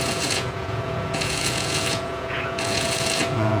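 Electric arc welding: the arc crackles and sizzles in three bursts of about a second each, with short breaks between them as the weld is laid in short runs.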